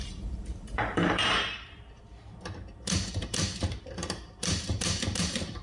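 1958 Everest K2C portable typewriter: two metal clunks about a second in as its top cover is lifted off, then a run of about nine separate keystrokes, the typebars snapping against the platen.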